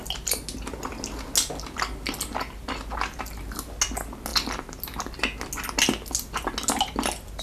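Close-miked wet sucking and slurping of soft jelly from a small bear-shaped jelly, a dense, irregular run of sticky mouth clicks and smacks, a few much sharper than the rest.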